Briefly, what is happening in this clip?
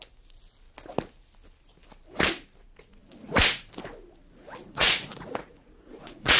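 Whip cracks and lashes.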